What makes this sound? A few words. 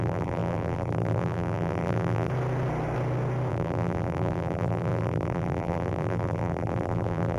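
snowmobile engine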